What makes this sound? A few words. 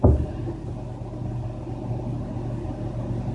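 thump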